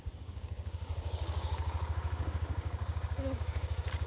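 Small motorcycle engine running with a fast, even low thumping beat, growing louder about half a second in.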